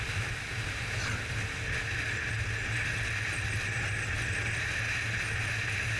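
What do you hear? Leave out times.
Kawasaki ZZR 1400's inline-four engine running steadily at cruising speed, under a steady rush of wind noise over the camera.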